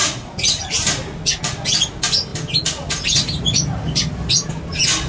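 Wiring of a Honda TMX155 motorcycle harness being handled: quick, irregular crisp rustles and small clicks, three or four a second, over a faint steady low hum.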